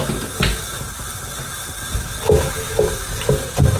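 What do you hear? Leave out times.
Metal cookware and utensils clanking.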